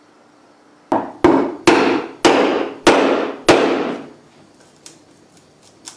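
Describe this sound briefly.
Claw hammer striking a steel chisel set into a wooden window jamb, prying the parting strip out of its groove. Three bursts of sharp blows, each ringing briefly.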